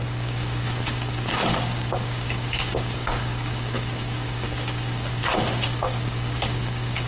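Irregular short taps and scratches of writing on a large paper pad on an easel, about nine in all, the strongest about a second in and again past halfway, over a steady low hum.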